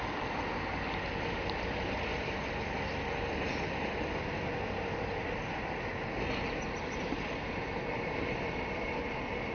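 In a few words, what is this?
diesel locomotive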